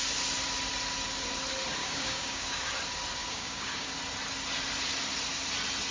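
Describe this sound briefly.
Air-conditioner outdoor unit running with a steady hum and a few faint whining tones. Over it comes faint tearing and rustling as a jackfruit is pulled apart by hand along its seams.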